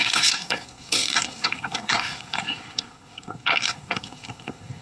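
Paper leaflets and a small manual rustling and crinkling as they are handled, in short crackly bursts near the start and about a second in, with a sharp click about two seconds in and lighter ticks after.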